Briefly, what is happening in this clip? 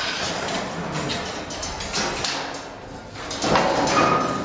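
Irregular knocking and clattering mixed with rustling noise.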